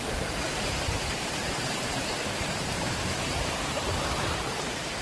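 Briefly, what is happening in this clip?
Shallow rocky river rushing and splashing over stones and small cascades, a steady, even rush of water.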